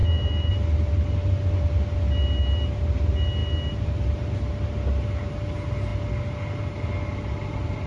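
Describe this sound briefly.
Inside a Hyundai Rotem K-Train electric multiple unit running: low wheel-and-track rumble with a steady hum.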